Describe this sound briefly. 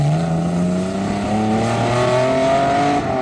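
BMW E36 engine driven hard on a sprint course, its revs climbing and dropping again and again as the car accelerates, lifts and changes gear.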